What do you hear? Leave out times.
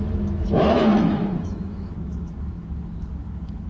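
Road traffic.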